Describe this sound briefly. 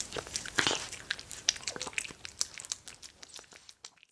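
A cat eating soup with sausage from a small ceramic bowl.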